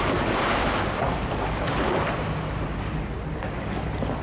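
Water splashing and sloshing as a sea kayaker rolls a capsized kayak back upright, loudest in the first two seconds and then settling.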